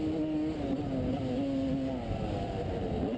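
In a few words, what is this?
dirt bike engine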